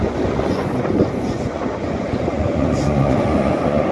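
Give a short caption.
Fret SNCF BB 75000 diesel-electric locomotive approaching and passing close by, its engine and wheels growing steadily louder.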